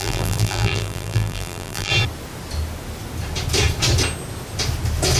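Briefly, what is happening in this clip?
Metal wrench working the brass connection nuts on an acetylene regulator: scattered clicks and knocks with a brief metallic ring, as the fittings are tightened further to stop an acetylene leak.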